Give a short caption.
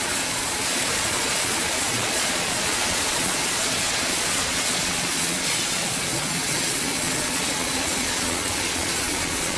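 PVC wire-coating extrusion line running: a loud, steady hiss with a faint low motor hum underneath.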